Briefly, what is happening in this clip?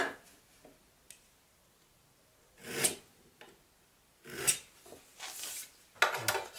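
Workshop handling noises: wooden pieces and tools are scraped, slid and set down on a workbench in a series of irregular scrapes and clatters, with short quiet gaps between them.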